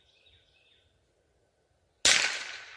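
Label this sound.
rifle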